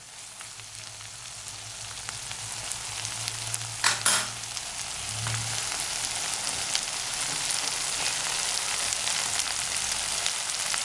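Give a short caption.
Spatula scraping and knocking against a metal kadai as a fish-intestine and brinjal curry is stirred, over a sizzle of frying oil.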